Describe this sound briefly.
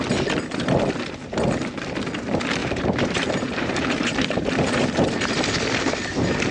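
Mountain bike riding down a dirt forest trail.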